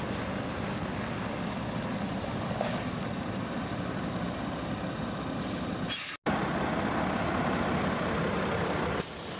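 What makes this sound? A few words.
semi truck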